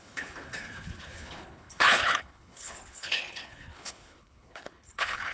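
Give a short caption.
Scraping and scooping of hardened bedding and manure on a barn floor, in several irregular, noisy strokes.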